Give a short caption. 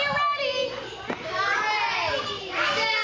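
A classroom full of young children shouting and chattering excitedly all at once, many high voices overlapping without a break.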